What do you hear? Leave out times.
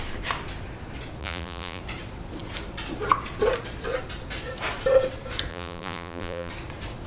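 Silicone spatula scraping and knocking against a stainless steel mixing bowl as runny pudding is poured out, giving many irregular clicks and taps.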